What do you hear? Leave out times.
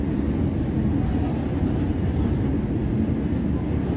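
Steady low hum and rumble of a standing WAP-5 electric locomotive, with stretches of high hiss that come and go several times.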